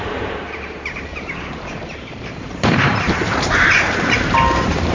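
Birds calling over an outdoor ambience that comes in abruptly about three seconds in; before that there is only a faint hiss.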